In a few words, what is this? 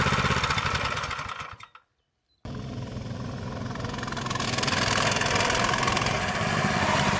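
motorbike engine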